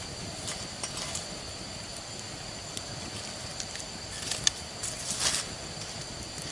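Wood campfire crackling faintly with scattered small pops, and a few louder crackles or knocks about four to five seconds in.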